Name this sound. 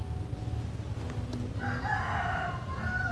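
rooster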